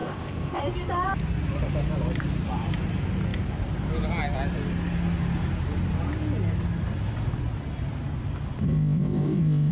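City street traffic: a motor vehicle engine running nearby with a steady low hum, getting louder near the end. Scattered voices of passers-by sound over it.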